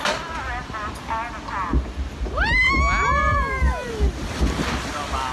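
Log flume boat running down its water channel, with rushing water and wind buffeting the microphone; about two and a half seconds in, riders let out a drawn-out cry that rises and then falls.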